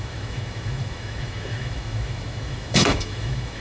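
A Win&Win recurve bow being shot: one sharp, short crack about three seconds in as the string is loosed and the arrow flies to the target.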